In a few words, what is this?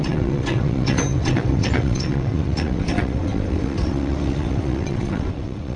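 vehicle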